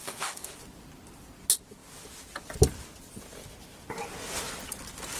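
A nylon zip tie being threaded through a hole in a steel taper drift and pulled tight: a sharp click, then a louder knock, and a rasping run of fine clicks in the last second and a half as the tie is fastened.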